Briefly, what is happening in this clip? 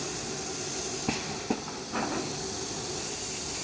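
Laser die-board cutting machine running while it cuts plywood.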